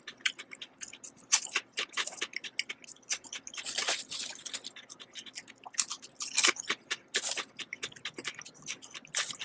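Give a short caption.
Lay's potato chips being bitten and chewed close to the microphone: a dense run of crisp crunches.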